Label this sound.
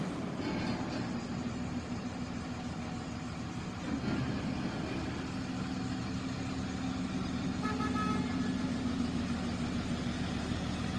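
diesel engine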